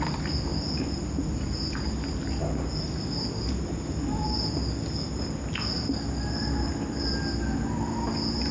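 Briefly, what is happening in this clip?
Crickets trilling steadily in a fast, pulsing high chirr, faint overall. Soft chewing and occasional small mouth clicks come from a person eating a hot dog in a bun.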